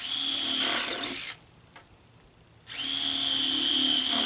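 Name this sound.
power drill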